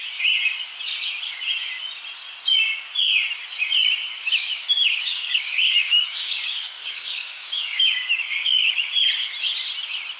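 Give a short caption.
Small birds chirping, a steady stream of short, high chirps overlapping one another.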